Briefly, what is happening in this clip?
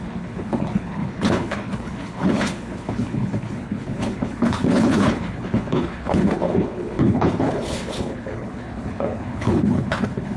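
Irregular knocks, clicks and rattles as a kitten paws at golf balls and the plastic hole cup of an indoor putting mat, with a few short bouts of scuffling on the mat.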